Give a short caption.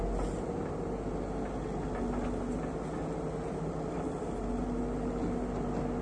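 Escorts backhoe loader's diesel engine running steadily with a constant hum while the rear backhoe bucket digs earth and stones.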